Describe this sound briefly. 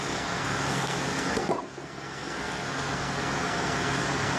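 Hitachi Zaxis 700 long-reach demolition excavator travelling on its steel crawler tracks.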